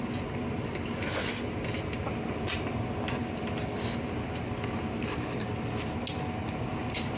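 Close-miked eating sounds of braised pork and noodles being chewed: soft chewing and mouth smacks, with a few short sharp clicks over steady background noise.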